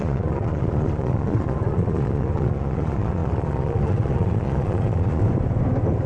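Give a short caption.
Small off-road utility vehicle's engine running steadily as it drives along a rough dirt farm track, a constant low drone.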